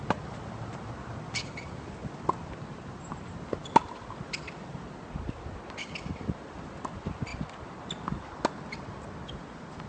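Tennis balls struck with rackets during a rally: a serve hit just after the start, then sharp, irregular racket-on-ball strikes and bounces. The loudest strike comes about four seconds in, from the player nearest the microphone.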